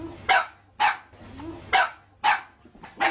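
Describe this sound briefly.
A dog barking repeatedly at a spectacled cobra, about nine sharp single barks in quick runs of two or three with short pauses between them: alarm and aggression at the snake.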